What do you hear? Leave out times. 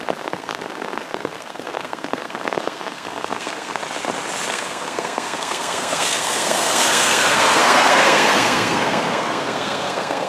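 Heavy rain falling steadily, a downpour of about 80 mm an hour.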